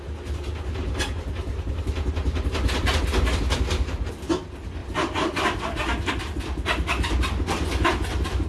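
Samsung front-load washer shaking violently in its spin, a deep rumble with loud banging and rattling from the machine and the dryer stacked on it, the knocking getting denser and louder about halfway through. The violent shaking comes from the shipping bolts left in the washer.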